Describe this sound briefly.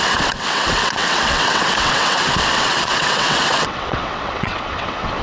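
Steady rushing water noise, rain or running water, with scattered clicks and knocks.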